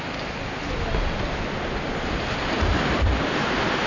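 Sea surf washing on the shore, with wind buffeting the microphone and a couple of low thumps of it near three seconds in.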